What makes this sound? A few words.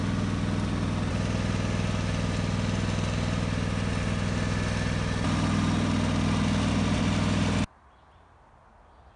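lawn tractor engine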